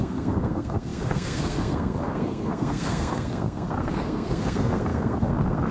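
Wind buffeting the microphone in a steady low rumble over choppy sea water lapping and splashing, the hiss of the water swelling every second or two.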